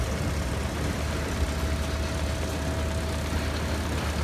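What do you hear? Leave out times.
Heavy recycling machinery running steadily: the Ecohog ECS 2000 eddy current separator and its conveyors sorting ferrous and non-ferrous metal out of shredded wood. There is a deep engine hum, a steady whine over it, and a few sharp clicks.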